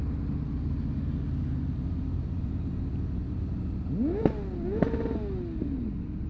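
Motorcycle engine running steadily on the road as a low drone. About halfway through, an engine revs, rising and falling in pitch twice, with two sharp clicks.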